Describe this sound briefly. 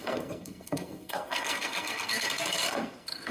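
Plastic lid of a nacho cheese sauce jar being handled and twisted off: a few knocks.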